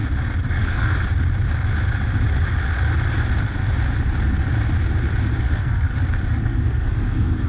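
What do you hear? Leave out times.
Yamaha Ténéré adventure motorcycle riding at a steady cruise, its engine running under heavy wind rumble on the camera microphone.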